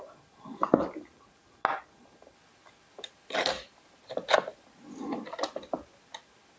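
Handling noises of a trim router and wooden blocks on a workbench: scattered light knocks, clicks and short scrapes as the router with its edge guide is set down and positioned on the wood. The router motor is not running.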